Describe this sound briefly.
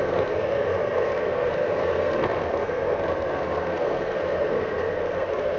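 Steady riding noise from a gravel bike rolling along a road: wind rushing over the camera microphone and the tyres humming on the tarmac, with a few faint ticks.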